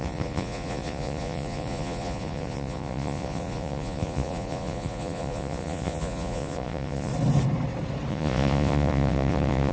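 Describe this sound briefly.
Engine of a homemade band sawmill running steadily while its band blade saws lengthwise through a log.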